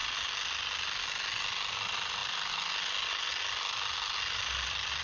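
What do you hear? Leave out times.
Hand-held electric grass and shrub shears with the grass-cutting blade fitted, running steadily with a buzzing, rattling blade as they are tried on grass.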